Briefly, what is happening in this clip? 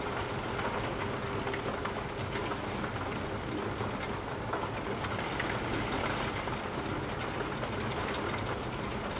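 Steady rain falling.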